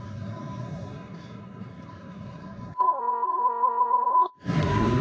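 A steady 1 kHz test-tone beep, the tone that accompanies TV colour bars. It cuts in sharply about two and a half seconds in and stops abruptly after about a second and a half, with quieter background noise before it and louder noise returning just after.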